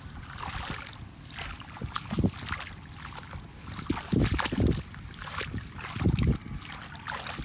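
Hands sloshing and squelching through shallow wet mud and grass, with irregular rustling and a few loud, low thuds about two, four, four and a half and six seconds in.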